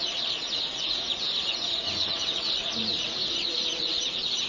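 A large brood of young ayam joper chicks peeping constantly, many high, short, downward-sliding cheeps overlapping into one continuous chorus.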